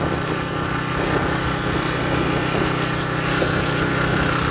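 Kraton IGG-1000 inverter petrol generator running steadily at an even, low engine speed, with its economy mode switched on.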